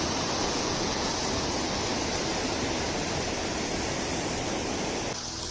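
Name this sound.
river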